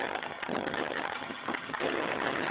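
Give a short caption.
Fireworks display.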